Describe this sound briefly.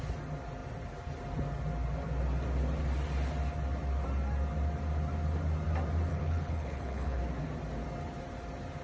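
Pilot boat's engines running with a steady low drone under a constant rush of water between the boat and the ship's hull.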